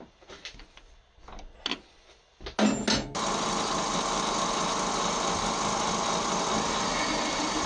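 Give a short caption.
Metal lathe machining a short steel bar.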